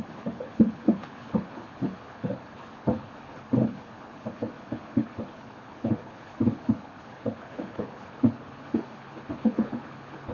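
Distant fireworks shells bursting in a rapid, irregular series of low booms, about three a second.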